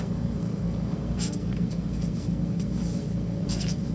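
Marker writing on paper in a few short strokes, faint, over a low steady hum.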